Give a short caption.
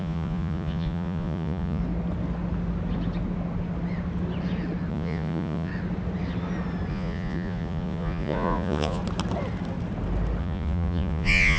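Wild birds calling outdoors.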